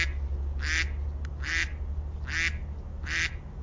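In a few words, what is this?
duck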